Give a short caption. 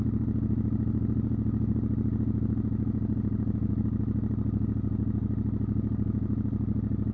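Triumph Scrambler motorcycle engine running steadily as the bike rides along a dirt path.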